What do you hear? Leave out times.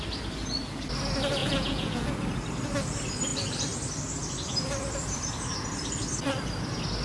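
Flying insects buzzing steadily, with the buzz swelling and fading now and then.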